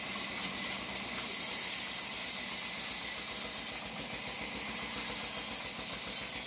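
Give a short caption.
A 48-inch vertical bandsaw at a sawmill running steadily, its machinery making a dense mechanical noise with a fast, even pulse.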